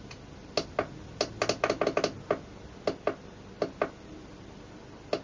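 Push buttons on a Boscam FR632 5.8 GHz diversity FPV receiver clicking as they are pressed over and over, mostly in quick pairs with a fast run of clicks about two seconds in, stepping the receiver from channel to channel.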